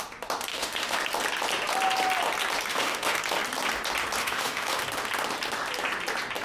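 Small audience clapping. It starts right after the performer's closing words, peaks in the first seconds and dies away near the end.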